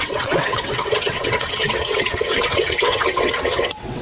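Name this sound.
pouring water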